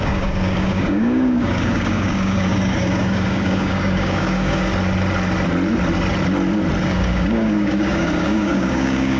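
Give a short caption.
Supercar engine running loud and continuous, its pitch holding steady, stepping down a few times and rising briefly in short rev blips several times.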